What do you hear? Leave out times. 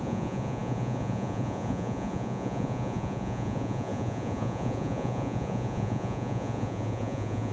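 Light aircraft's piston engine and propeller droning steadily in the cabin on a descending approach.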